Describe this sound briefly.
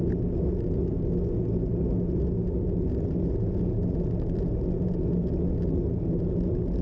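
Cyclocross bike being ridden off-road, a steady loud low rumble with a whir.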